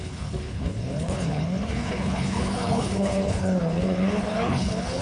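Drift car's engine revving, its pitch rising and falling again and again as it is driven round the course.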